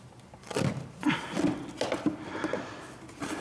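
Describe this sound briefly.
Sharp plastic clicks and knocks as a screwdriver pries the clips of a CFMOTO ATV's plastic airbox lid and the lid is lifted off.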